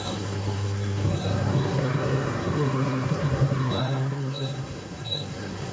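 Water at a rolling boil in a wok of green beans, over a steady low hum, with a few short, thin high-pitched blips scattered through.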